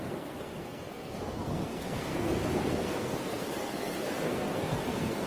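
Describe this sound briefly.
Ocean surf.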